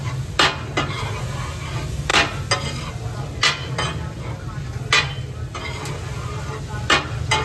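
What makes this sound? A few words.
spatula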